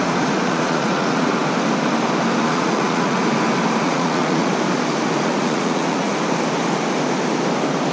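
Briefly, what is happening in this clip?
Fast-flowing river current rushing over shallow riffles: a steady, unbroken wash of water noise.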